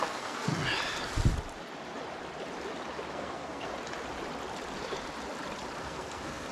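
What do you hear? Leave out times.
Shallow rocky mountain river running over stones: a steady rush of flowing water.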